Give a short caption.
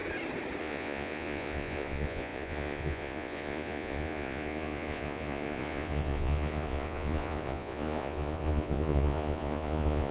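Ocean surf breaking and washing up a sandy beach, a steady rushing sound.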